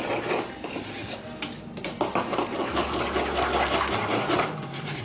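A spoon stirring thick mayonnaise-based dressing around a wooden bowl, a steady run of quick scrapes and small clicks.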